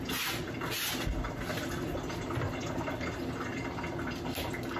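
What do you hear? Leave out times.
Liquid splashing in a cooking pot as chopped onions, peppers and scallions go in.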